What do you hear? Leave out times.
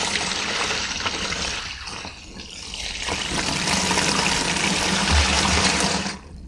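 Water poured from a plastic bucket into the wash tub of a Panda XPB45 portable twin-tub washing machine, splashing onto the clothes as the tub is filled for a wash.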